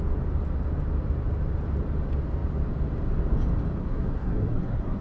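Steady low rumble of an Opel car on the move, heard from inside the cabin: engine and road noise with no distinct events.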